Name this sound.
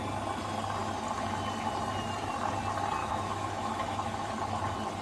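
washing machine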